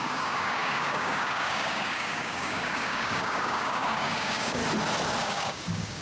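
Motorway traffic passing on a rain-soaked road: a steady rushing hiss of tyres through spray. It cuts off suddenly about five and a half seconds in, and a low rumble follows.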